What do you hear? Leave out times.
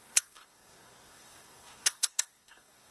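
Hand-cranked winch and hinge hardware on a vertical antenna's tilt base being worked as the aluminium mast is lowered: light irregular metallic clicking.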